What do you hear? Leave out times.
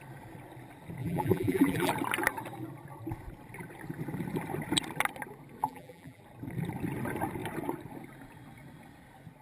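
Scuba breathing underwater.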